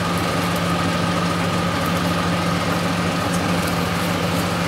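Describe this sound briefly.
A steady low mechanical hum with a faint higher tone above it, holding even throughout, with a few faint ticks.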